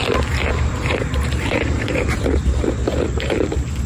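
A goat crunching and chewing treats taken from a person's hand: a run of small, irregular crunches.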